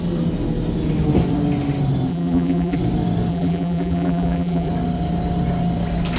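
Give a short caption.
City bus heard from inside, slowing to a stop in traffic: its drive whine falls in pitch and settles into a steady hum and rumble while it stands.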